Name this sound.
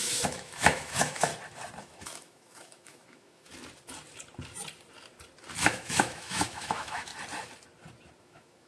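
knife chopping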